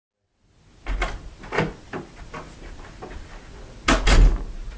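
After a second of silence, a series of light knocks and clicks, then a louder double knock about four seconds in, from someone moving about a small room and handling things near the camera.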